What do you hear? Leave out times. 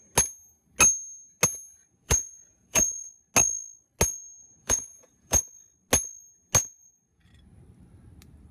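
Hand-hammer blows on red-hot lawnmower-blade steel resting on an octagonal steel-block anvil, each strike ringing with a high bright tone. It opens with a few lighter taps.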